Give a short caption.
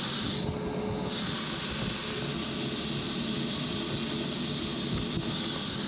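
BD-5J microjet's small Microturbo TRS-18 turbojet running, heard from the cockpit as a steady roar.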